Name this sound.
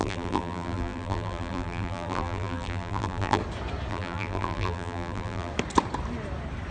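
tennis ball hit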